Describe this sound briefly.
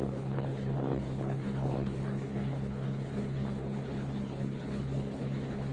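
Twin de Havilland Gipsy Major engines and propellers of a DH84 Dragon biplane running steadily in cruise, heard from inside the cabin.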